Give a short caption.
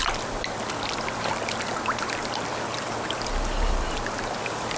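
Wind buffeting the microphone in several gusts over a steady background hiss, with a few faint clicks and taps.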